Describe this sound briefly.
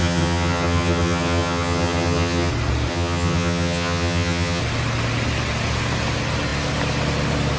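Heat pump outdoor units, a 1990 Carrier TECH 2000 and a 2019 Bryant Legacy Line, running through a defrost cycle: a steady compressor hum with low steady tones.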